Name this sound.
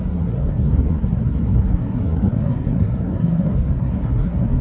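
cicada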